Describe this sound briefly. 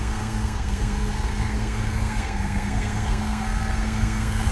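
An engine speeding up.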